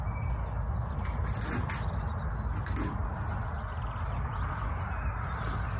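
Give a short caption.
Outdoor garden ambience.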